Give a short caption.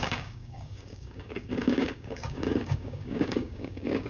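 Bites and chewing of a thin sheet of carbonated ice crusted with powdery frost.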